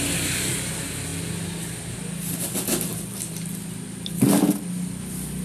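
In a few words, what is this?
motor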